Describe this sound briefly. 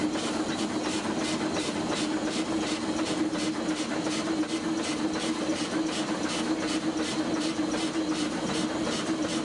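Westside Lumber No. 12, an oil-fired Shay geared steam locomotive, running as heard from inside its cab: a rapid, even beat over a steady drone.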